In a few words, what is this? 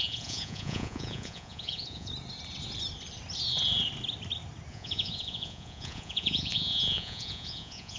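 songbird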